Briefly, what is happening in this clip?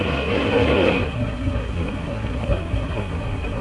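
BMW F650GS Dakar's single-cylinder engine accelerating.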